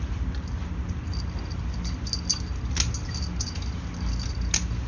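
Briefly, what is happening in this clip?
A small bell jingling in short, irregular shakes, with scattered sharp taps, while a cat bats at a feather teaser toy.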